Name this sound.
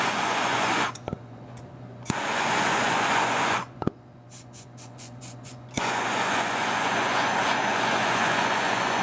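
torch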